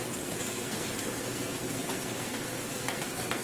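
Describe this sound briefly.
Freshly microwaved bacon sizzling and crackling on the conveyor of a 915 MHz industrial microwave oven, with a few sharp pops, over the steady hum of the running conveyor line.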